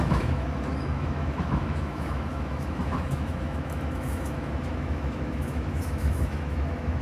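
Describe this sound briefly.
Sheffield Supertram tram running along the line, heard from on board: a steady low rumble of wheels on rail with a faint steady whine and occasional low thumps.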